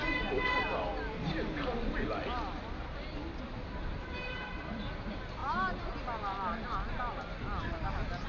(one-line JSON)
{"title": "Putuo District, Shanghai - Square in front of the station", "date": "2013-11-23 13:50:00", "description": "The crowd, Waiting for a friend to greet the arrival of sound and conversation, TV station outside wall advertising voice, Zoom H6+ Soundman OKM II", "latitude": "31.25", "longitude": "121.45", "altitude": "5", "timezone": "Asia/Shanghai"}